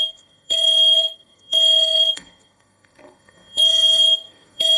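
Stripped-down smoke alarm circuits with bare piezo horns, sounding together: loud, high-pitched beeps of about half a second, three a second apart, a pause, then two more, the three-beep pattern of a smoke alarm.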